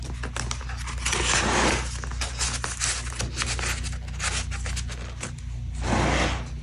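Paper rustling and crinkling as the pages and tucked-in tags of a thick junk journal are handled and turned, with two louder page-turn swishes, about a second in and again near the end. A low steady hum runs underneath.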